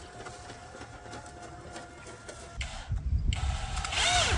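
Cordless drill run in one short burst near the end, its motor whine rising and then falling as it drives a screw into the coop's wooden wall. Wind rumbles on the microphone through the second half.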